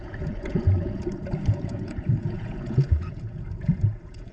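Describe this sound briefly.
Muffled underwater sound picked up by a GoPro held just below the sea surface: low sloshing and gurgling water with irregular knocks and bubble pops.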